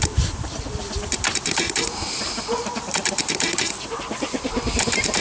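Dog sniffing at the grass in quick runs of short sniffs, a burst about every two seconds.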